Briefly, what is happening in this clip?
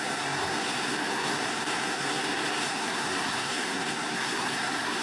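Pulsed MIG (GMAW) welding arc on 1/8-inch aluminum, fed 3/64-inch 4043 wire through a push-pull gun under straight argon: a steady, loud buzzing hum of the pulsing arc as the bead is run along a lap joint.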